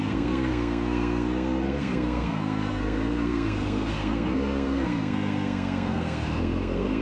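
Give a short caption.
Yamaha YZ250F's 250 cc four-stroke single-cylinder engine under the rider.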